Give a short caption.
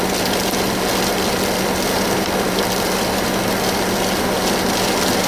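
Steady rush of strong blizzard wind driving snow, with a low constant hum underneath and a few faint ticks.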